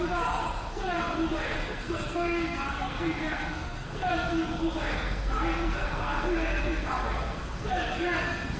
Legislative Yuan, Taipei City - labor protests
labor protests, Sony PCM D50 + Soundman OKM II